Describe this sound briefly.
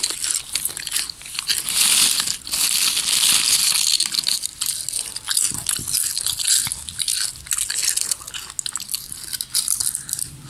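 Lay's potato chips being bitten and chewed, a continuous run of irregular, crisp crunches.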